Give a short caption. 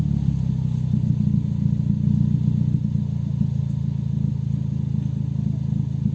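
Car engine idling through an aftermarket Pavta Sebring dual-tip carbon exhaust.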